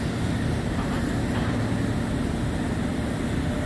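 Steady low rumble of heavy diesel machinery running: fire apparatus pumping water and an excavator at work, with a faint steady hum over it.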